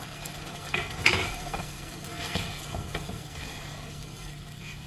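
Wooden spatula stirring and scraping chicken in a yogurt sauce around a nonstick pan, with a light sizzle, over a steady low hum. Several irregular scrapes, the loudest about a second in.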